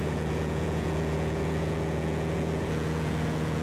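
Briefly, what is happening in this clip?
Light aircraft's engine and propeller droning steadily in flight, heard from inside the cabin.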